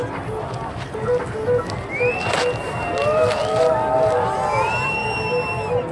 ish, South Africa - Pipe Dreams Burn
Inner perimeter perspective of the burning oif the art piece Pipe Dreams at 2019 Afrikaburn. Recorded in ambisonic B Format on a Twirling 720 Lite mic and Samsung S9 android smartphone
1 April 2019, 20:36